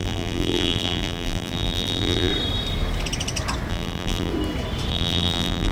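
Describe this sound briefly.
Budgerigars chirping and chattering in short, fast trills.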